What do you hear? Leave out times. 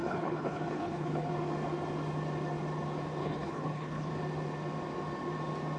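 Electric commuter train running on its rails, heard from inside the front of the car: steady rolling noise under several steady whining tones from the traction motors.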